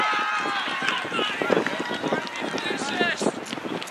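Several voices shouting and calling out across a soccer game, opening with one long drawn-out shout.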